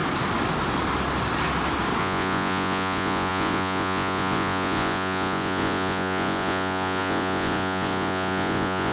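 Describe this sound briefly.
Steady rain falling.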